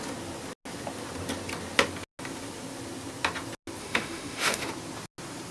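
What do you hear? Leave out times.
Light scattered clicks and scuffs over a steady hiss as a hamster drags a large bone-shaped dog biscuit into a cardboard box on a wooden floor.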